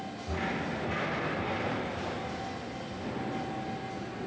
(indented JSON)
{
  "title": "대한민국 서울특별시 서초구 서초3동 741-2 - Seoul Arts Center, Construction Yard",
  "date": "2019-09-11 05:11:00",
  "description": "Seoul Arts Center, Construction Yard, students practising traditional percussion.\n국립국악원 야외 공사장, 사물놀이 연습",
  "latitude": "37.48",
  "longitude": "127.01",
  "altitude": "86",
  "timezone": "Asia/Seoul"
}